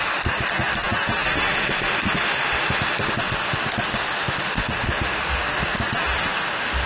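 Typing on a computer keyboard: a quick, irregular run of light key clicks that stops about a second before the end, over a faint steady hiss.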